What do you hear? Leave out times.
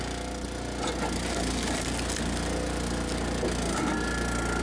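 Eastonmade Axis hydraulic log splitter's engine running steadily while ash rounds are split.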